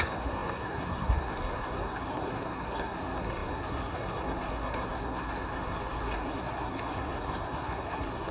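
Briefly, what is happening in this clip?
Steady, even rushing hiss of outdoor background noise.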